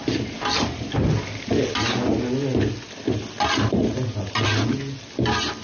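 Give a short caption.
Metal spatula scraping and knocking against a wok as green beans and tofu are stir-fried.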